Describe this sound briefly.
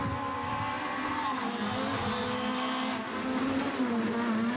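Rally cars, among them a Subaru Impreza and a Peugeot 207, driven flat out on a tarmac stage: engine notes climbing and dropping with throttle and gear changes, several passes cut one after another.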